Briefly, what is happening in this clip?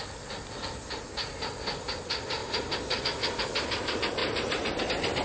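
Gauge 1 live steam model locomotive in Southern Pacific Daylight livery pulling away.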